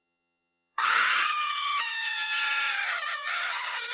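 Silence for about a second, then a long, high-pitched scream that sinks slightly in pitch, wavers near the end and cuts off abruptly.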